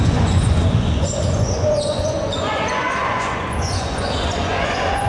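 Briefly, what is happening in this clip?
A basketball being dribbled and bounced on a wooden gym floor during play, with players' shouts and chatter echoing around a large sports hall.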